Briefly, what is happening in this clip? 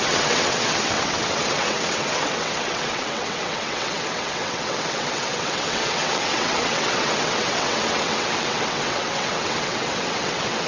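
Heavy storm surf from a hurricane swell breaking and washing onshore.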